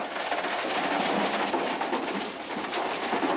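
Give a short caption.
Chunks of hardened concrete, chipped off the mixing fins inside a concrete mixer truck's drum, clattering and rattling as the drum tumbles them out and down the discharge chute onto a pile. It is a dense, continuous clatter of many small knocks.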